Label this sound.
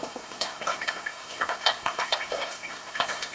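paintbrush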